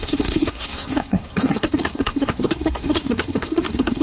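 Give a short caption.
Hand grease gun forcing grease through the grease nipple inside an Anyang power hammer: a fast run of small clicks and crackles.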